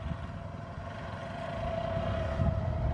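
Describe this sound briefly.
Diesel locomotive hauling a passenger train as it approaches.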